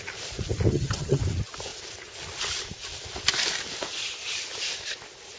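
Footsteps brushing through tall grass as people walk across a field, with a gust of wind rumbling on the microphone about half a second in.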